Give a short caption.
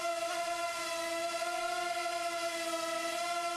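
Wingsland S6 pocket quadcopter hovering, its propellers giving a steady high whine that wavers slightly in pitch.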